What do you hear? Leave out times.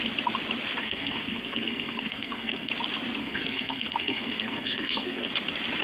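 Drip coffee maker brewing.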